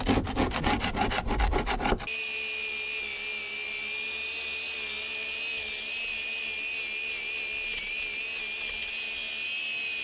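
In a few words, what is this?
angle grinder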